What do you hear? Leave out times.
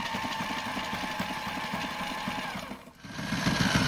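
Sewing machine stitching a double hem in heavy marine fabric.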